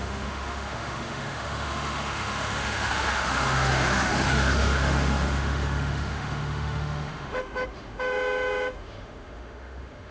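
A Mercedes-Benz W116 S-Class saloon drives past: its engine and tyre noise swell, then fade. Near the end a car horn gives two short toots and then one longer blast.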